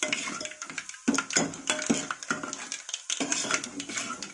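Metal ladle stirring spices and lentils frying in hot oil in an aluminium pot, with quick repeated scrapes and clinks of metal on metal over a faint sizzle.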